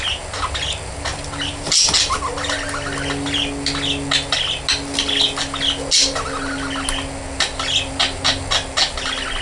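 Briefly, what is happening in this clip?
Budgerigars chirping and chattering in quick short calls.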